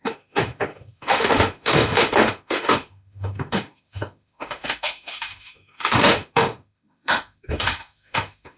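Irregular clicks and knocks of hard plastic as the upper housing of an Imusa air fryer is worked down onto its base. It is a tight press fit, jiggled back and front until it seats.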